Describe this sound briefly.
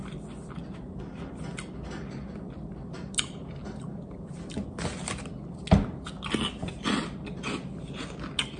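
A light, airy puffed wheat snack being chewed: faint, sparse crunching and mouth sounds.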